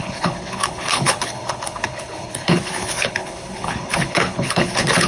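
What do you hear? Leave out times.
Hands handling paper bills and clear plastic cash envelopes in a ring binder.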